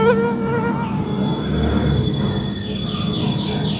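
A buzzing insect, its drone fading out within the first second, followed by a faint high rhythmic chirping about four pulses a second that starts near the end.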